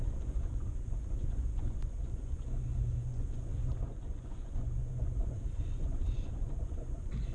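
Off-road vehicle driving, a steady low rumble of engine and tyres that swells slightly about halfway through.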